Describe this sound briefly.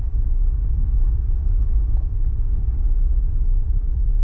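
Four-wheel-drive vehicle's engine running at low speed on a gravel trail climb, a heavy steady low rumble.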